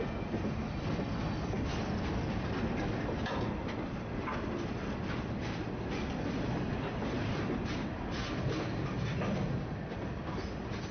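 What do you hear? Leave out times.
Freight cars (covered hoppers, boxcars and tank cars) rolling past: a steady rumble of steel wheels on rail with clickety-clack over the rail joints.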